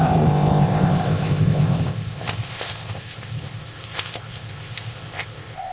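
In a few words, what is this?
engine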